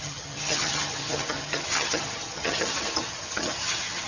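A spatula stirring and scraping fried chicken wings through sticky chili garlic sauce in a nonstick wok, with irregular scrapes and taps against the pan over a low sizzle.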